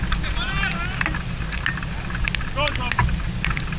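Football being kicked in play: several sharp knocks, the loudest near the middle and near the end, among faint shouts from players. A low wind rumble on the microphone runs underneath.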